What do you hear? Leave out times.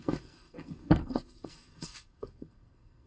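Handling sounds from a firm clay slab on a workbench: a few short knocks.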